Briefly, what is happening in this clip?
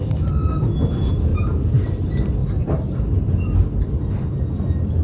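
Kowloon–Guangzhou through train running, heard from inside a passenger coach: a steady low rumble of wheels on track, with a few clicks and brief high wheel squeals.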